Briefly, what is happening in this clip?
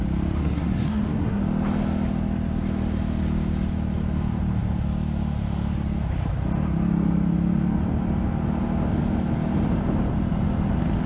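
Motorcycle engine running at a steady pitch while riding.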